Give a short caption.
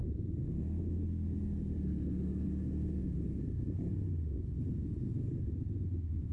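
Keeway V250fi cruiser's 250cc V-twin engine running under way.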